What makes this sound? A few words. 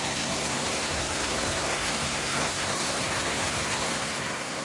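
waterfall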